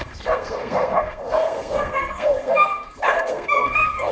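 Dogs barking, a quick run of short repeated barks with no break.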